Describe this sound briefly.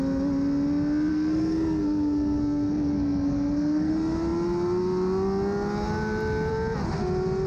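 2017 BMW S1000RR inline-four with an Akrapovic exhaust at track speed. Its revs climb and fall, with sudden steps in pitch at the gear changes, over steady wind noise.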